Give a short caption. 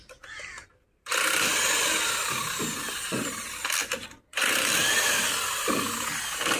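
A power tool working on metal in three loud bursts.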